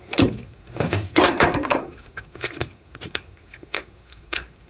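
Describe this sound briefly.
Handling slime and its plastic tubs: lids and containers clicking and crinkling while slime is pulled and stretched out, with irregular sticky crackles.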